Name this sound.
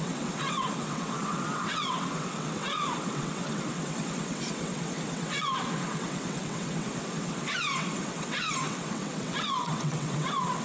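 animal call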